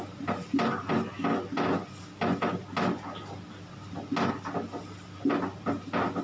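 Marker pen writing on a whiteboard: a string of short, irregular strokes, several in quick clusters.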